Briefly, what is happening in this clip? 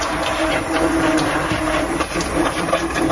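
Handheld immersion blender running in a pot of vegetable soup, puréeing the last few chunks.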